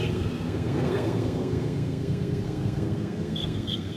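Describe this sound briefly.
Several motorcycles ride past with their engines running, and their revs rise and fall as they go through.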